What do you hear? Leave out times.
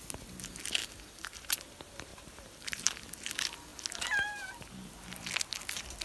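Cat chewing and crunching on a pigeon carcass: irregular sharp crunches and clicks from its teeth on bone and feathers.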